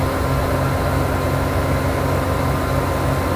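Steady low background hum, like a machine running continuously in the room, with no breaks or distinct events.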